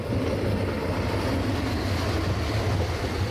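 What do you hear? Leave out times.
Siemens Desiro diesel multiple unit approaching and rolling past at close range, its diesel engine running and wheels running on the rails.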